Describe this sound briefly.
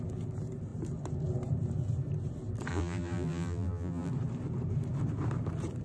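Hands crushing and crumbling dry, powdery dyed chunks in a bucket: a steady soft crunching and rustling of powder, with a few sharp cracks as lumps break.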